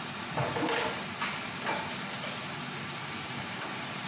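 A spoon scraping and clinking against a pot a few times in the first two seconds, then a steady low background hum.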